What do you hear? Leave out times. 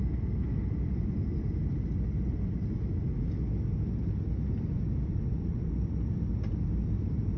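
Boeing 737-900 airliner cabin noise during the descent to landing, heard inside the cabin: a steady, even low rumble of engines and airflow.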